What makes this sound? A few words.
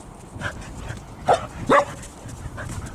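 dog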